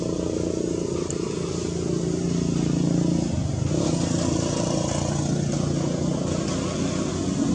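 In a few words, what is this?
vehicle traffic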